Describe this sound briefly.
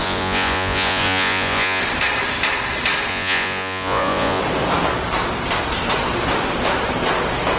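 Factory assembly-floor noise.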